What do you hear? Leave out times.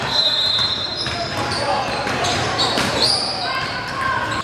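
A basketball bouncing on a hardwood gym floor during a game, with players' voices echoing through the large hall.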